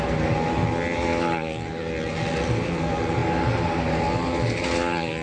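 Vehicle engine running steadily as it circles the wall of a well-of-death drum: a sustained drone whose pitch wavers only slightly.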